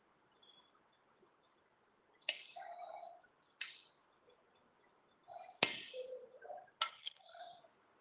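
Kitchen knife chopping vegetable pieces on a stone countertop: four sharp knocks of the blade against the counter, spaced a second or more apart, with softer sounds between them.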